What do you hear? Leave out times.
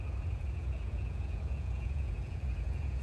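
Large truck's diesel engine idling: a steady low rumble, with a thin, steady high-pitched tone above it.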